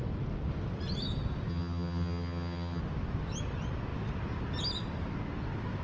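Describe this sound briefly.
Steady wind rumble on the microphone with the rolling noise of a bike ride.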